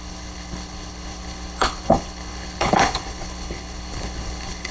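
A few light clicks and knocks from handling a trimming tool and a leather-hard clay teapot handle on a wooden worktable, two about two seconds in and the loudest about three seconds in, with fainter ticks near the end, over a quiet room hum.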